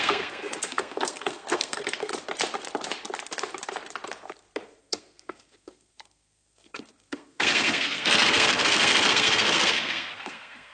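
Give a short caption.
Automatic gunfire from submachine guns.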